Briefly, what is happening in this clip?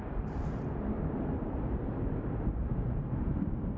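Steady, even rumble of jet aircraft engine noise across an airport apron.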